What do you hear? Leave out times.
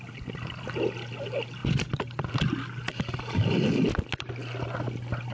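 Muffled underwater sound in a swimming pool: gurgling, scattered clicks and knocks over a steady low hum.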